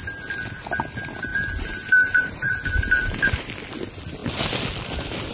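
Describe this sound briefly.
Steady high-pitched drone of an insect chorus in the grass and trees.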